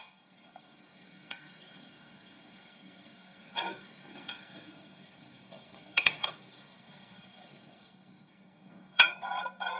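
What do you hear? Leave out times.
Scattered sharp clinks and knocks of dishware and wooden chopsticks against a plate as food is served, about a dozen spread out over a faint steady hum.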